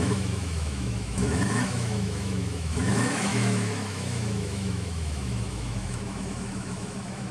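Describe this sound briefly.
A Subaru Impreza WRX STi Version IV's turbocharged 2.0-litre flat-four, heard at the exhaust tip.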